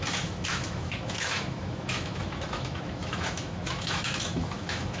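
Small clear plastic bag crinkling and rustling as tiny plastic toy pieces are handled inside it, in irregular crackles with a louder one about one and a half seconds in.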